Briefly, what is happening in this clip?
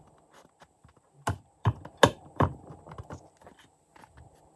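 Hands squeezing and rubbing a liquid-filled rubber balloon, with small squeaks and taps.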